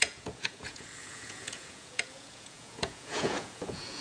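Several light clicks and a short rubbing sound: handling noise from hands, camera and flashlight near the microphone.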